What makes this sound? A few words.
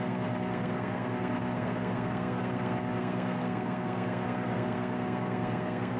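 diesel railcar engine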